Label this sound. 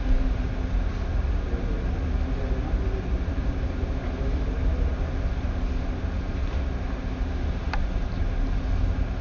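rumble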